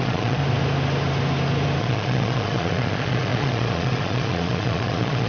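Silo-filling machinery running steadily: a self-unloading forage wagon's spiral beaters and conveyor unloading chopped forage, with the tractor and silo blower droning behind it. It is an unbroken mechanical drone with a strong low hum.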